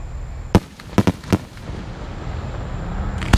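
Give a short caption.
Aerial fireworks shells bursting.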